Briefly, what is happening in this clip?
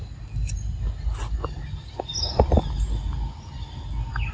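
Outdoor nature ambience: insects droning steadily and birds chirping, with a few scattered soft clicks and a low rumble underneath.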